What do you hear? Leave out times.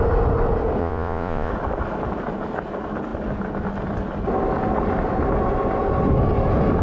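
Electric bike in motion: the motor's steady whine over a low rush of wind on the microphone and tyres rolling on a dirt path. The whine fades as the bike slows.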